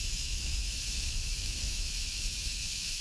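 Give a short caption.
Rattlesnake rattling.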